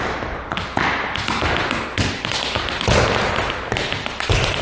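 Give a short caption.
Irish dancing hard shoes striking the floor.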